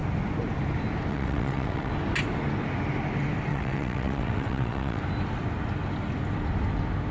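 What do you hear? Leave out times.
Steady low hum and rumble of an idling boat engine.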